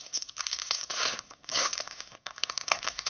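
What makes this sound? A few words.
booster pack wrapper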